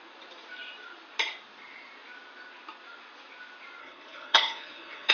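Metal spoon and fork clinking and scraping against a plate while scooping rice. There are three sharp clinks: one about a second in, and two near the end, the last the loudest.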